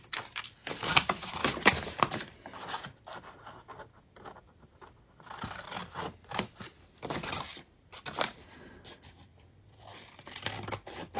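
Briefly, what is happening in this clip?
Large scissors cutting through marbled paper.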